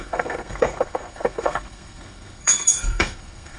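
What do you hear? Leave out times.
Workshop handling sounds.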